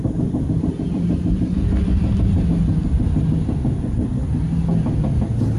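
Steady low rumble of a spinning playground merry-go-round turning on its bearing, with a faint wavering hum and a few soft knocks.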